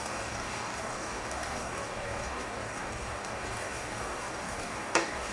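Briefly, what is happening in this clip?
Shami kababs shallow-frying in a little oil in a nonstick pan: a steady sizzle.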